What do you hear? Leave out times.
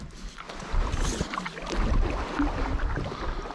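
Canoe paddles dipping and pulling through calm water, with splashing and dripping between strokes and a few low thumps.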